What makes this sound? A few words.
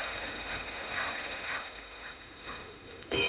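spatula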